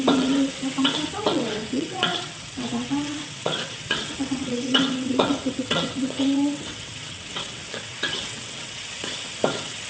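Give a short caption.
Chopped shallots, garlic, tomato and chilies sizzling in hot oil in a wok while a metal spatula scrapes and taps against the pan in quick, uneven strokes.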